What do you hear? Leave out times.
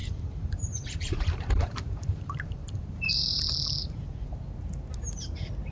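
Birds at a bird bath where acorn woodpeckers gather.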